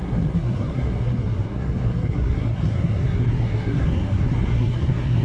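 Car travelling: a loud, steady rumble of road and wind noise. It starts abruptly just after the opening.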